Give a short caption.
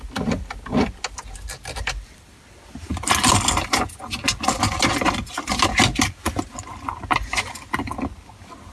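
Small metal parts jingling and clicking as screws and a tool are handled while the dashboard screen module is fitted back onto its mounting posts.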